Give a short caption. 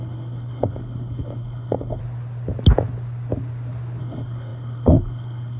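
Handling noise from a phone being moved while recording: a string of sharp knocks and bumps on the microphone.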